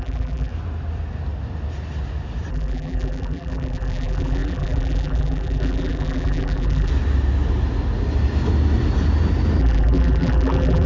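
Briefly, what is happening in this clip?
A train approaching through the station, its low rumble growing steadily louder, with faint high tones that slowly fall in pitch.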